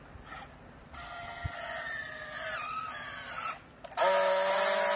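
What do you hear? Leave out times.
Battery-powered handheld strapping tool working on a plastic strap around a bale.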